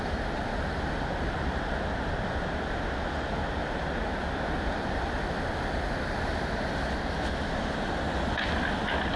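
Steady rush of sea surf breaking on a pebble beach, mixed with wind buffeting the microphone. Near the end come a few sharp clacks of stones as the paraglider pilot's feet land on the pebbles.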